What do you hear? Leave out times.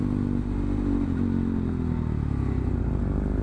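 Bajaj Pulsar NS200's single-cylinder engine heard from the bike while riding, its pitch climbing and falling again and again as the throttle is opened and eased off.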